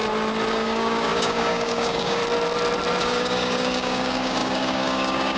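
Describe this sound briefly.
Citroën Saxo VTS rally car's 1.6-litre four-cylinder engine heard from inside the cabin at stage speed, its pitch climbing as it revs and dropping back several times as the driver lifts and shifts, over road and tyre noise.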